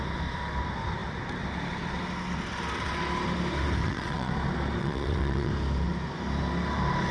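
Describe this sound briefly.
Wind buffeting the microphone of a camera mounted on a slingshot ride's capsule as it swings and bounces: a steady, uneven low rumble.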